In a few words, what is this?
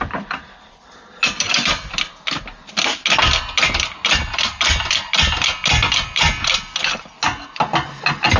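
bottle jack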